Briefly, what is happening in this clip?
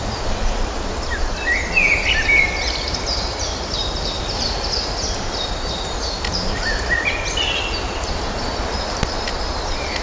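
Forest birdsong.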